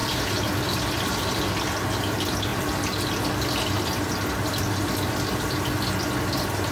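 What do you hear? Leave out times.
Marinated pork strips frying in hot oil in a steel wok: a steady sizzle with fine crackling, broken by a few sharp clicks.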